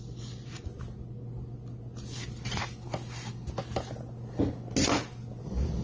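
Handling noise from a paper notepad being picked up and propped against cardboard boxes: light rustles and taps, then a louder knock about four and a half seconds in as the pad is set down, over a steady low hum.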